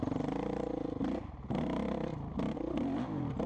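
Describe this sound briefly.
Dirt bike engine running as the bike is ridden along a trail, its pitch rising and falling with the throttle.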